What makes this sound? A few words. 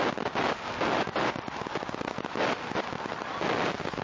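crowd shouting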